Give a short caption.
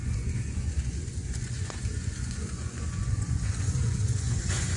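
Pork sizzling as it grills in a wire basket over hot charcoal embers, with a few small crackles.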